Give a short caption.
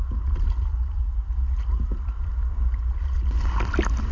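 Muffled underwater sound through a camera housing: a constant low rumble, with splashing knocks and clicks as the camera goes under.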